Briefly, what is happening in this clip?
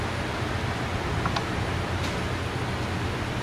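Steady machine hum and rushing air noise.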